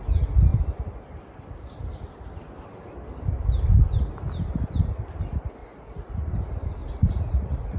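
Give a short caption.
Small birds chirping, with many short falling calls repeating throughout.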